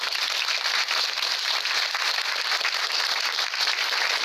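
Audience applauding: many hands clapping at once in a loud, steady wash.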